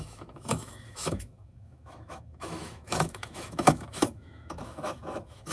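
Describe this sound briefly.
Cardboard being handled and worked by hand while a box is built: rubbing and scraping with a scattering of short, sharp knocks and taps.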